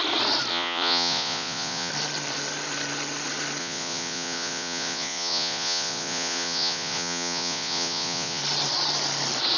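Electric motor of a battery-powered Stihl lawn tool running steadily at constant speed, a whirring hum under a hiss that wavers up and down.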